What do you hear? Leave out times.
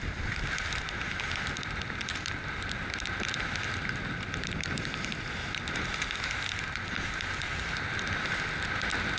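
A motorboat under way, its engine running at a steady pitch, with water splashing and slapping against the hull and gusts of wind rumbling on the microphone.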